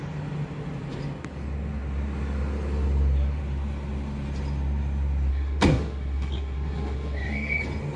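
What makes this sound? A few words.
garbage truck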